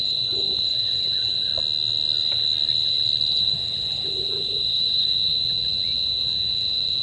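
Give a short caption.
Dense, steady, high-pitched insect chorus of the African bush at dusk, a continuous shrill drone.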